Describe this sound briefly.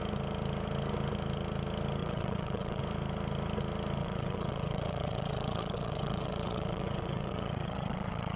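Gravely 5665 walk-behind tractor's Kohler engine running steadily under its own power, now on a new fuel pump that has cured the carburetor flooding.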